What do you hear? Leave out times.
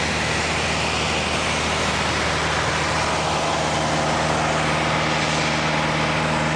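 Light airplane's piston engine and propeller droning steadily in cruise, heard from inside the cabin along with a constant rush of airflow noise.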